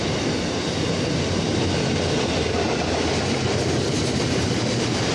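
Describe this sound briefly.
Freight train led by two Aurizon LDP-class diesel locomotives approaching and passing.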